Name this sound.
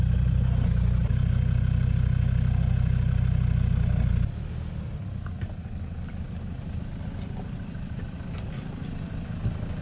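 4x4 engine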